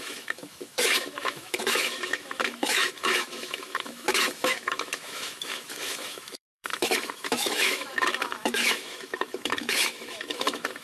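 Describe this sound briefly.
Metal spatula scraping and clattering against a metal wok in repeated strokes as fried taro sticks are tossed.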